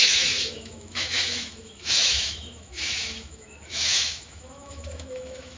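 Broom sweeping a concrete floor: six brushy strokes about a second apart, the first the loudest, ending about four seconds in.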